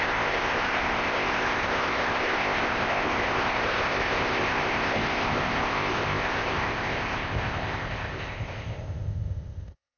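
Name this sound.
applause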